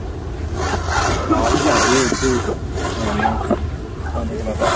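Water hissing from a garden hose spray nozzle onto a man's head and hands as pepper spray is rinsed off his face. The hiss swells about half a second in and runs for about two seconds, with a shorter burst near the end, and there are short vocal sounds from him.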